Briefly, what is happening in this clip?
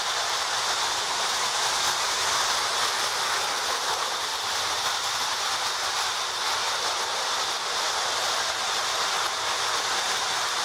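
Marx toy trains rolling on metal track: a steady, even hiss of wheels on the rails and running motors.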